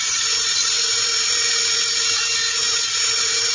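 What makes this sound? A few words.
power tool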